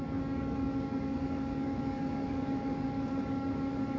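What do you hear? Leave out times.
Cargo crane machinery working a clamshell grab in a wheat hold.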